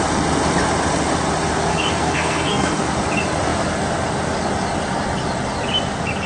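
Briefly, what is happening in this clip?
Kubota DR120 rice combine harvester running as it cuts ripe rice, a steady mechanical drone that fades as the machine draws away.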